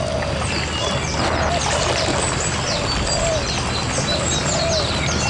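Outdoor ambience of small birds chirping over and over against a steady rushing, water-like noise, with a brief louder swell about one and a half seconds in.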